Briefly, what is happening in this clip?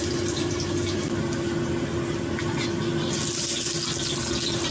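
Kitchen cooking sounds: a steady hiss with frequent sharp clinks of a utensil against a pan or dishes, over a steady low hum. The hiss starts, swells and drops out abruptly a few times.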